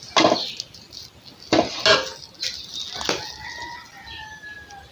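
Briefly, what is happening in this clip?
A plastic spatula scraping thick cake batter out of a plastic mixing bowl and knocking it into a metal cake tin: about seven short scrapes and knocks at irregular intervals.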